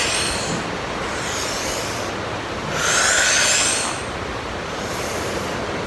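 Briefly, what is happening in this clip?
A woman breathing audibly through the mouth in a slow, even rhythm during a flowing yoga sequence: three strong breaths.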